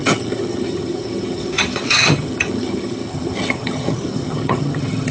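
Home kitchen sounds over a simmering soup: a low steady hum with a few sharp clicks and knocks, the loudest a quick cluster a little over one and a half seconds in, from a plastic spoon and seasoning containers being handled.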